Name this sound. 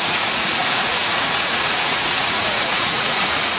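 waterfall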